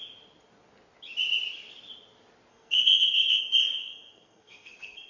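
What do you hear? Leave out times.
A high-pitched whistle blown in about eight short, uneven blasts with pauses between, a few of them dipping in pitch.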